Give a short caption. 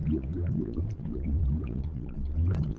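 Underwater ambience of bubbles gurgling continuously.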